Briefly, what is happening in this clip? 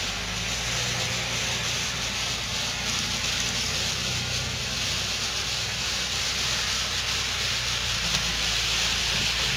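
HO scale model trains running on the layout: a steady rolling rasp of wheels on track with a low motor hum beneath, growing slightly louder.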